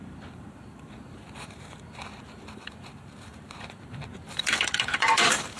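A ratchet clicking rapidly for about a second near the end, tightening the 10 mm bolt that holds the crankshaft position sensor on the bell housing. Before that there are only faint scattered ticks of handling.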